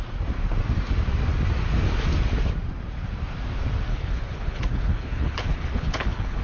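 Heavy low rumble of wind buffeting the microphone on a boat at sea. A hiss over it cuts off abruptly about two and a half seconds in, and a few sharp knocks follow in the second half.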